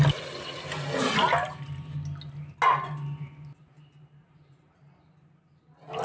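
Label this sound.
pouring water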